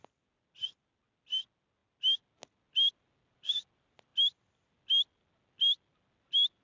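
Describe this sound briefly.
Grey francolin (teetar) calling: a series of about ten short, high, whistled notes evenly spaced, each a little louder than the last.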